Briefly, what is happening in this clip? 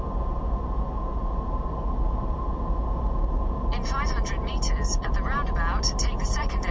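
Car cabin noise picked up by a dashboard camera: a steady low road and engine rumble while driving.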